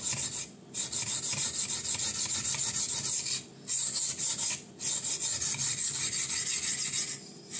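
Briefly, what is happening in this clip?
Steel blade of a Kizer Fighter folding knife (154CM steel) stroked rapidly across the fine side of a DMT Duo Sharp diamond plate.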